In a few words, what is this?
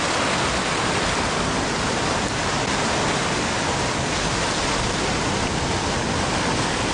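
surf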